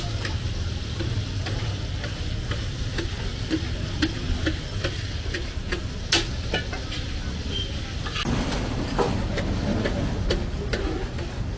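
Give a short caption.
Mutton liver (kaleji) frying on a hot tawa as it is stirred, with irregular sharp clicks of metal on the pan over a steady low rumble.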